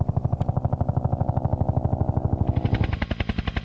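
Bell UH-1 "Huey" helicopter's main rotor beating steadily, about eleven thumps a second. About three seconds in the beat turns lighter and quicker, with more hiss.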